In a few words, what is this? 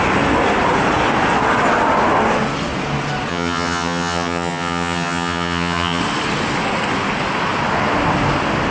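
traffic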